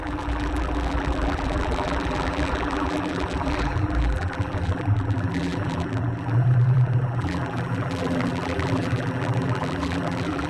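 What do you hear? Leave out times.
ET122 diesel railcar's engine working as it pulls away from a platform inside a rail tunnel, its low note climbing as it gathers speed. A faint rising whine joins it later, and the engine stays loud throughout as the sound carries down the tunnel.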